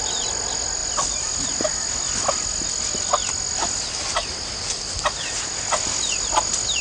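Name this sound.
chicken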